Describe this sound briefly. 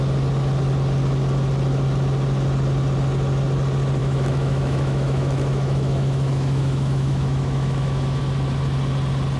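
Loud, steady drone of a small sightseeing aircraft's engine, heard from inside the cabin.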